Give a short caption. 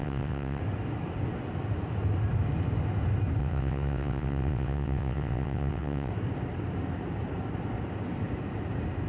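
Steady road noise inside a moving car's cabin.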